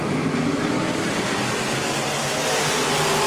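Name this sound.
race cars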